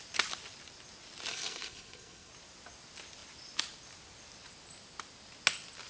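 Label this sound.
breaking sticks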